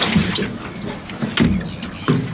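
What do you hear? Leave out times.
Irregular water splashes and slaps around a small boat, half a dozen in all.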